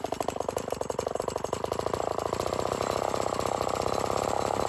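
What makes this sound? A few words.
chainsaw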